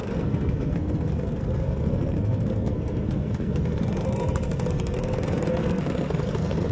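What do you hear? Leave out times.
Scooter engine running steadily, its pitch drifting slightly up and down over a continuous low rumble.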